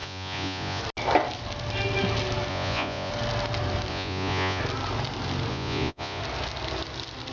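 Boiled noodles sizzling in oil in a non-stick frying pan, with a spatula stirring them and a few light clicks against the pan.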